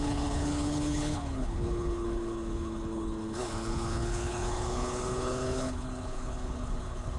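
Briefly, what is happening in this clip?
Motorcycle engine accelerating through the gears.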